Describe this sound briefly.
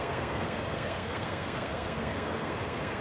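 Freight train of covered hoppers and boxcars rolling past: steel wheels clacking over rail joints on a steady rumble, with a thin wheel squeal now and then.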